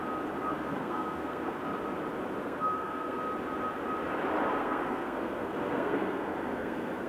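Heavy earthmoving machinery running, a steady diesel engine noise with a thin high whine over it that drops out about five seconds in. A brief swell of louder noise comes around four and a half seconds in.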